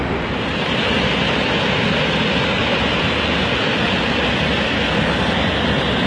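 Steady rushing of a swollen, muddy flood river carrying stones and silt, stepping up in loudness about half a second in.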